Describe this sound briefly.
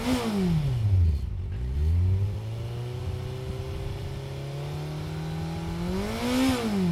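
Kawasaki Z800 inline-four engine revved through its standard exhaust: two quick blips.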